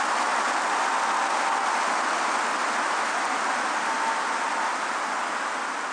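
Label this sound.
crowd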